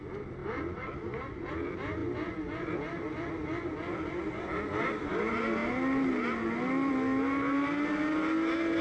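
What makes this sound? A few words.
motorcycle engine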